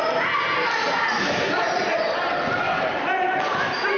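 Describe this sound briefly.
A basketball being dribbled and bouncing on a hardwood gym floor, with spectators' voices and chatter echoing in the hall throughout.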